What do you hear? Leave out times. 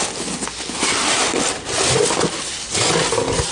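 Cardboard mailer box being opened and its contents handled: scattered taps and clicks.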